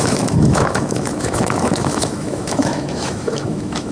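Speech pages in a shiny plastic sleeve rustling and crinkling as they are handled and sorted, with a run of small clicks and rustles that thin out after about two and a half seconds.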